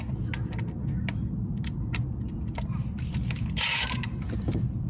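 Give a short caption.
Cordless impact wrench on the 18 mm engine-mount nuts.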